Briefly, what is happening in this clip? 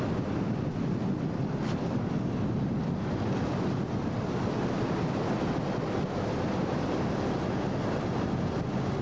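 Ski Nautique tow boat running steadily at speed, with wind buffeting the microphone and water rushing past, a constant noise that does not let up.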